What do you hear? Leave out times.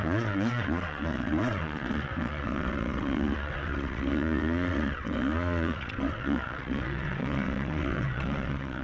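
Beta 200RR two-stroke enduro motorcycle being ridden on a trail, its engine revving up and down again and again as the throttle is worked.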